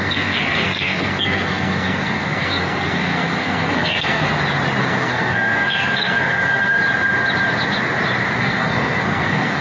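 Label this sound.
birds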